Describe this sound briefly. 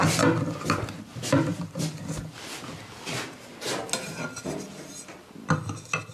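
Metal parts (round steel mounting plates, a bolt and small screws) being handled and set down on a wooden workbench, with irregular knocks and clatters.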